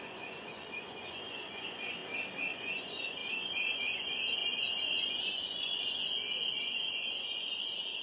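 Brakes of PKP Intercity passenger coaches squealing as the train slows to a stop, a cluster of high-pitched wavering tones that grows louder over the seconds.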